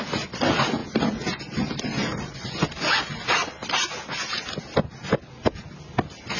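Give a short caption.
Close-up handling sounds of a fabric-and-mesh packing cube being folded and filled with clothes: steady rustling and scraping with many small sharp clicks.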